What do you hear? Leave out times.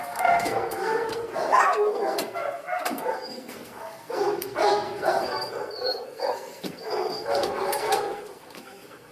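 Dogs barking in shelter kennels, almost without a break.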